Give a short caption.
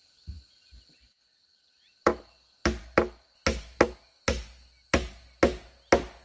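A hand-held chopping blade striking a green wooden pole.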